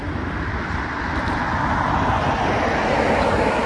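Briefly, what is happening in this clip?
Wind buffeting the microphone with road and traffic noise while moving along a city street.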